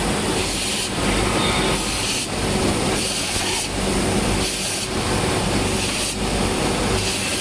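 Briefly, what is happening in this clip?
A buffing machine running steadily with a motor hum and a constant hiss.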